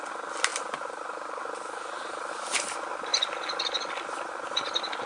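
Squeaker built into a children's cardboard picture book being pressed, giving short high squeaks in two quick runs, about midway and again near the end. A sharp click from handling the book comes about half a second in, over a steady background hum.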